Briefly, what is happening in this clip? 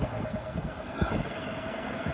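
Outboard motor running under way, a steady even whine over a dense low rumble.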